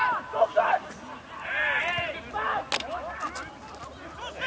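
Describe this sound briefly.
Several voices shouting and calling out across a football pitch, words not clear.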